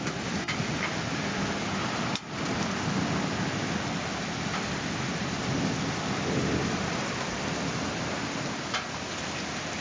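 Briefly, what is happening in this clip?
Heavy rain pouring steadily in a thunderstorm.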